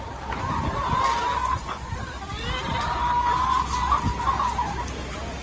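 A flock of hens clucking, with two drawn-out, wavering calls a second or two long each.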